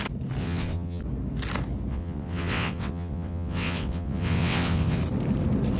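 Plastic produce bags crinkling and rustling as bagged fruit and vegetables are handled and set into a wire shopping cart, in a string of short, irregular bursts.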